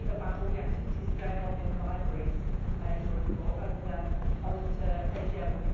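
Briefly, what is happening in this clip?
Speech only: a person speaking over a microphone in a large chamber, the voice fairly faint, over a steady low rumble.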